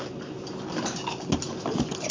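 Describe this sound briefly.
Kettle-cooked wasabi ginger potato chips crunching as they are bitten and chewed: a handful of sharp, irregular crunches.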